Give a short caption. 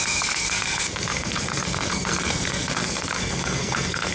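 Aerosol spray can of black primer hissing steadily as it sprays paint onto a globe.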